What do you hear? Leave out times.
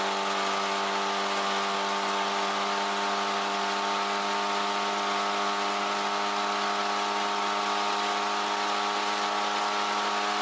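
A small boat's outboard motor speeding up.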